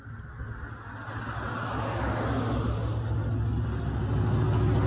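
A motor vehicle's engine approaching, its low hum growing steadily louder.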